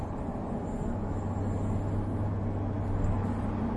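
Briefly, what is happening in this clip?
Car driving at speed on an expressway, heard from inside the cabin.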